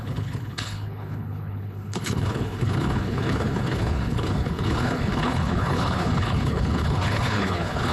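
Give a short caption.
A cold Minarelli horizontal two-stroke scooter engine, bored out to 70cc and running a larger 88 main jet, running just after being started.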